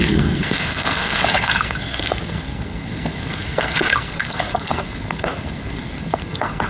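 Plastic bottle held under the surface of a shallow pool and filling with water: gurgling and scattered short plinks as air bubbles escape, some rising in pitch, growing louder near the end.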